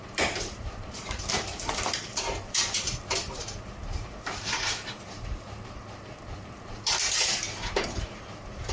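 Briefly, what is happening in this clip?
Hands working inside a steel PC case, fitting cables to the motherboard.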